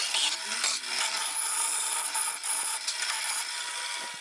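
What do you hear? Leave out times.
Vertical bandsaw cutting thin aluminum sheet: a steady, high rasping of the blade through the metal over the running saw.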